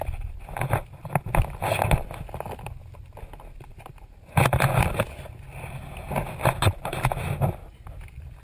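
Someone crawling through a crawlspace, with rustling and scraping over plastic sheeting on the ground and irregular knocks and bumps of the body and camera. The loudest burst of scraping comes about four and a half seconds in.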